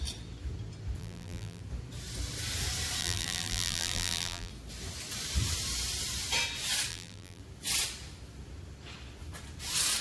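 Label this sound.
air hiss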